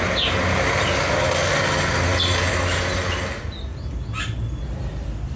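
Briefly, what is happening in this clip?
Caged songbirds giving short, sharp chirps and chips at irregular intervals.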